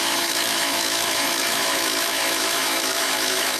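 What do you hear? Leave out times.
Cordless impact running continuously, hammering a strut spring compressor's threaded rod to back the compressor off a front strut. A steady, loud run that does not let up.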